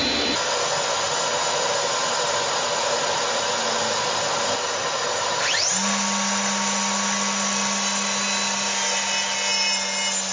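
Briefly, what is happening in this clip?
Jobsite table saw running and cutting 2x4 SPF lumber, with a steady motor hum and whine whose pitch dips slightly under load. The sound changes abruptly at a few edits.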